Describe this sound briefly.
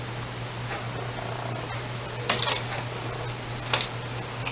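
Steady low electrical hum with a few faint clicks and rustles of small tools and a plastic cup of water being handled.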